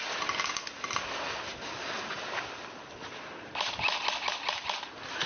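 Airsoft gun firing a rapid string of about eight sharp shots, starting about three and a half seconds in, after a few scattered clicks earlier on.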